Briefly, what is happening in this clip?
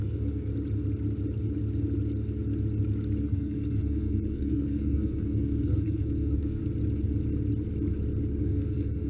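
Minn Kota electric trolling motor driving a kayak, a steady unchanging hum over a low rumble of water and wind.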